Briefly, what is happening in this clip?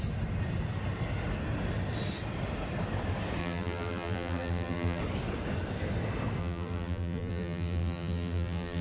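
Intermodal freight train rolling past: a steady low rumble of cars and wheels on the rails, with high-pitched wheel squeal coming and going and clicks of wheels over rail joints.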